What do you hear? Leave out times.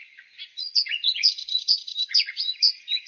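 Songbirds chirping and singing: quick, high chirps and trills one after another, with a few brief lulls.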